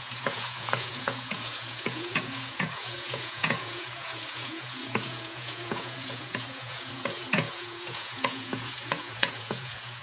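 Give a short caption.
Minced meat and sliced hotdogs frying in a pan with a steady sizzle, while a wooden spatula stirs, scraping and knocking against the pan.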